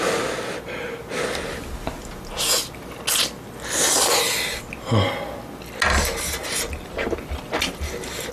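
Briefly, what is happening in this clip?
A person eating spicy instant ramen: several long slurps and sharp, hissing breaths, with a few sharp clicks in between.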